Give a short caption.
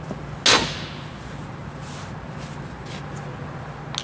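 Hand tools being handled on a workbench.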